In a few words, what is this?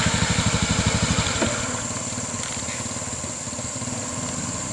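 engine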